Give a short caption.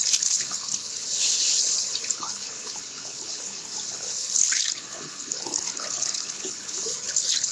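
Handheld shower sprayer at a hair-washing basin running onto hair and splashing into the sink as shampoo lather is rinsed out, with small splashes and wet scalp-rubbing noises over the steady hiss of the water.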